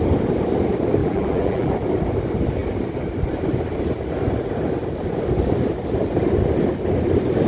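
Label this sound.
ocean waves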